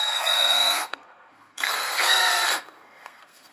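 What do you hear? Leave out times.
Power drill driving a 2.5-inch screw through a foam head into a taxidermy form.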